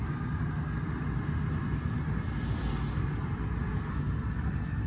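Flatbed tow truck's engine running steadily at idle, a constant low hum.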